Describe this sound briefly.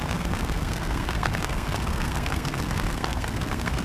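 Steady rain falling, an even hiss of drops.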